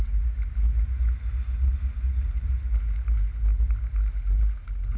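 Wind buffeting the camera's microphone in an uneven low rumble that rises and falls with the gusts, from a stiff wind of around 15 mph blowing across open water.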